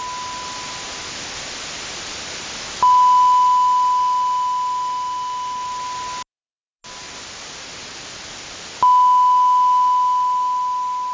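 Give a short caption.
A 1 kHz sine-wave test ping, rendered at 16-bit at −80 dBFS and boosted 80 dB for listening.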